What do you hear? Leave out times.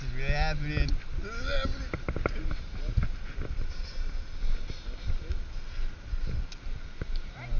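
Indistinct voices over a steady low wind rumble on the camera microphone, with a few sharp clicks.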